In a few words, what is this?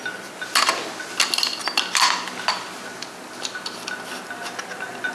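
lamp housing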